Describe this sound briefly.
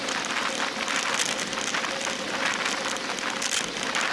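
Wind and road noise from a bicycle riding fast, heard on a handlebar-mounted camera: a steady loud hiss with scattered sharp clicks and knocks.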